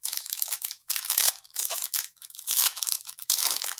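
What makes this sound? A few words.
foil wrapper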